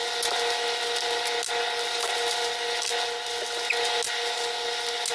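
Several faint, light clicks and taps, spaced irregularly: a metal butter knife touching the baking sheet and wire cooling rack as baked buns are lifted off. A faint steady hum lies underneath.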